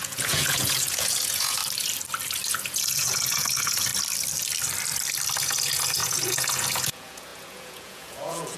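Tap water running and splashing into a metal basin of raw meat as the chunks are washed by hand. The water sound cuts off suddenly about seven seconds in.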